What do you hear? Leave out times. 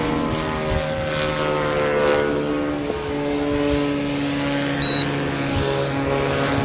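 RC model Gee Bee airplane's engine and propeller running in flight, the pitch bending up and down as it flies around.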